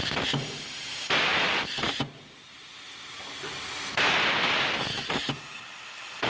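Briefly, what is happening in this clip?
Pneumatic cable insulation cutting machine cycling.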